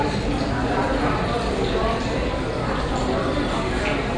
Aarau, Tuchlaube under the arc, Schweiz - Tuchlaube arc
In front of the theater